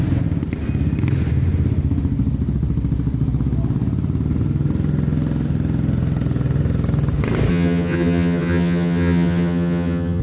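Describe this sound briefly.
Honda CBX 250 Twister's single-cylinder four-stroke engine, bored out to 288cc, running steadily at low revs through a loud aftermarket exhaust.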